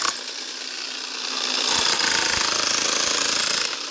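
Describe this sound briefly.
A 12 kg electric demolition hammer with a pointed chisel bit is breaking a concrete slab. It hammers continuously.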